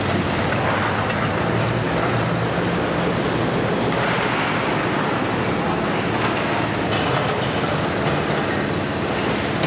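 Demolition site din: a Komatsu PC490 long-front demolition excavator working on a building while a roll-off container truck drives slowly past. The engines and the breaking material make a steady, dense noise throughout.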